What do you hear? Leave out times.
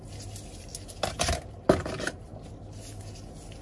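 Paper and cardboard packaging handled by gloved hands: rustling, scraping and light knocks in separate bursts as a paper insert is worked out of a cardboard box.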